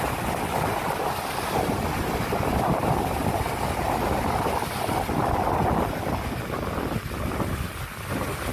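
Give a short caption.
Small ocean surf breaking close by and washing up over sand, a continuous rushing wash that swells and eases with the waves, with wind rumbling on the microphone.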